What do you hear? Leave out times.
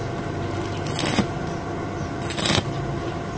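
About six short scraping sounds over a steady hum.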